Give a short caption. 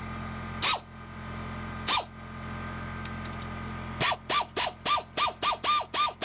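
Hand ratchet clicking as a spark plug thread-repair tap is turned into the blown-out plug hole of an aluminium cylinder head: a few single clicks.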